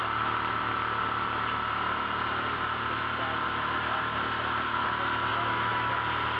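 Outboard motor of a small boat running steadily under way.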